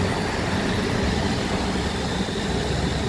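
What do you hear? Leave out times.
iRobot Roomba robot vacuum running under a couch.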